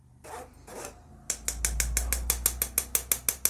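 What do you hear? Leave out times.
Stainless steel mesh sieve sifting gram flour, tapped and shaken over a bowl with a spoon worked through the mesh. It makes quick metallic ticks and light scraping.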